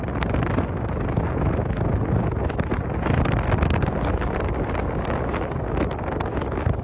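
Wind buffeting the microphone on the open deck of a ferry under way, gusting irregularly over a steady low rumble.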